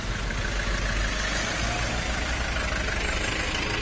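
A vehicle's engine running steadily with road and wind noise, heard while riding along; the sound is loudest at the low end.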